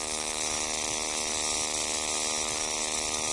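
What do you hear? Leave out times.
Steady electrical hum with many evenly spaced overtones and a hiss above it, recorded by the sewer inspection camera system.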